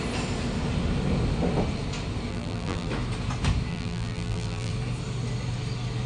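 Kawasaki Nippon Sharyo C751B metro train: the saloon doors shut with a knock, then the train starts to pull away with a low, steady traction-motor hum and a few knocks from the car body, the loudest about halfway through.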